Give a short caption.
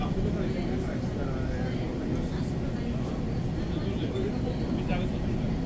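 Airport apron bus driving across the apron, heard from inside the cabin.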